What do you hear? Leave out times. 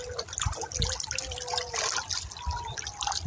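Running water trickling and splashing steadily.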